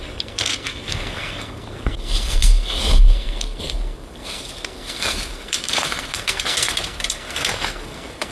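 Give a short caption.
Tent being pitched: nylon tent fabric rustling and shock-corded tent-pole sections clicking together, in many short clicks.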